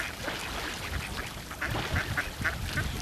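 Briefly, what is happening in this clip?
Ducks quacking.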